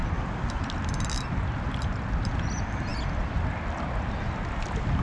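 Wind buffeting the microphone in a steady, gusting rumble. A few short, high rising chirps sound over it, and a brief rattle of fine clicks comes about a second in.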